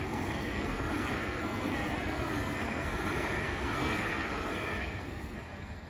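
Freight train of container flat wagons passing at speed: steady, loud noise of wheels on rail and rattling wagons. It fades in the last second or so as the end of the train goes by.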